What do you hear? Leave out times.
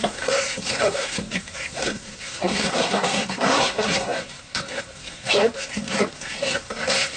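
Spice paste frying with chicken pieces in an aluminium pot, sizzling while a metal spatula stirs and scrapes against the pot.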